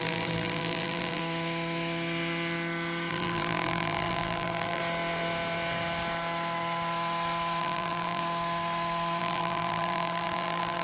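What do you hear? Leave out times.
Radio-controlled scale Bell 47 model helicopter running, its motor and main rotor giving one steady pitched drone as it lifts off and flies low.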